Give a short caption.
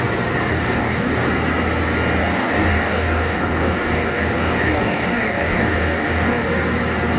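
Vacuum cleaner running steadily, worked over carpet in slow passes: a constant motor drone with a low hum and a few held whining tones.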